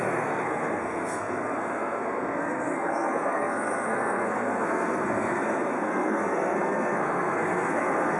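Airbus A300-600R airliner on final approach, its jet engines giving a steady roar. A brief, louder burst of noise comes near the end.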